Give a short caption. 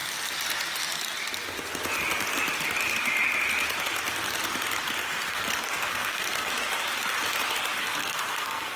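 Model E636 electric locomotive and its train of mixed freight wagons running on a model railway, the small wheels clicking and rattling steadily over the track.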